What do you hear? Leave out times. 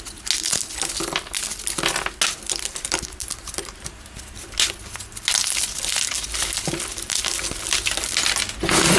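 Dyed gym chalk blocks crunching and crumbling as fingers squeeze and break them into powdery crumbs, a dense run of sharp, irregular crackles.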